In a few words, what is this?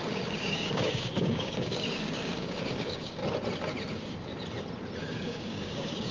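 RC truck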